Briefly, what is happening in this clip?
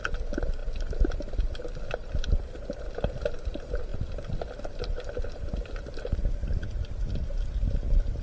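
Sea water heard through a microphone held under the surface while snorkeling: a muffled low rumble of moving water with many small scattered clicks and crackles.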